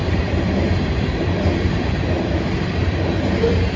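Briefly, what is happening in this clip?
Freight cars rolling past: a steady rumble and rattle of steel wheels on the rails, with a faint steady wheel squeal and occasional sharp clanks.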